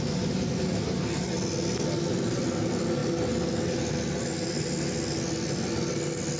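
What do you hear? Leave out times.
Turboprop engines of a small high-wing commuter plane running loud and steady, heard from inside the cabin as it taxis after landing, with a high turbine whine over a steady low drone.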